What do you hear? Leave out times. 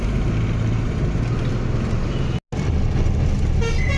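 Loaded truck's engine running steadily, heard from inside the cab along with road noise, with two brief drop-outs in the sound.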